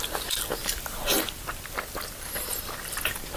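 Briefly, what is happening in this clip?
Close-up mouth sounds of a person eating mutton curry off the bone: wet biting, chewing and smacking clicks, irregular and frequent.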